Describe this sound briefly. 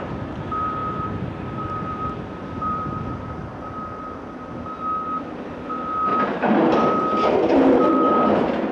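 CAT 374F hydraulic excavator's diesel engine working under load while its bucket scrapes and crashes through broken rock.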